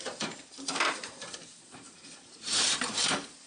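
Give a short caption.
Hard drive being worked out of its bay in a desktop PC's metal case, scraping and rubbing. A few short scrapes come first.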